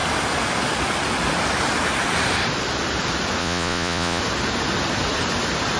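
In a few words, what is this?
waterfall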